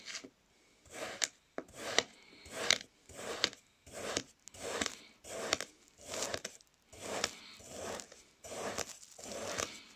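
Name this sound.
kinetic sand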